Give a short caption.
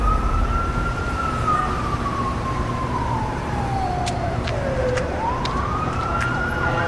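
Emergency vehicle siren wailing, its pitch rising and falling slowly.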